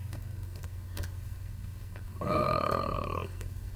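A few faint computer keyboard clicks as text is deleted. About two and a half seconds in comes a steady, roughly one-second vocal sound from the man, like a low drawn-out 'uhh' or burp.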